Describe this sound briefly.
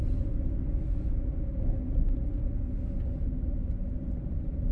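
Car driving, heard from inside the cabin: a steady low rumble of engine and road noise.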